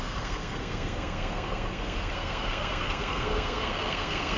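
Steady rumble of large off-road tour vehicles and trucks idling, with faint voices in the background.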